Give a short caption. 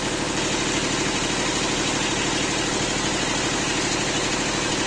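Small boat's motor running steadily at low speed, an unchanging drone.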